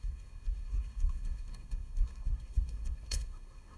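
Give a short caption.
Small spanner clicking and tapping on the metal nuts of a scooter switch's terminals as they are undone.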